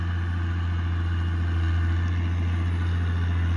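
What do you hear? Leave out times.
Tractor engine running steadily under load while pulling a subsoiler through the soil, a constant low drone that grows gradually louder.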